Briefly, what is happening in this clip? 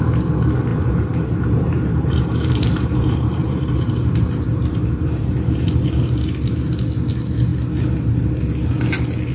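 Cassava balls frying in a small pan of hot oil.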